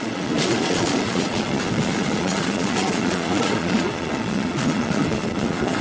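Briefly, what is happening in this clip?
Passenger train running slowly over the tracks, heard from aboard: a steady rumble with the wheels clicking and clattering over rail joints and points.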